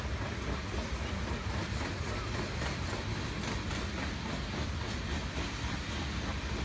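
Freight train cars, black tank cars then centerbeam flatcars, rolling past with a steady low rumble of steel wheels on rail.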